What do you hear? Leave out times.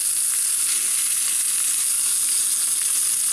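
Rump steaks searing in a hot frying pan, a steady sizzle of meat, fat and oil.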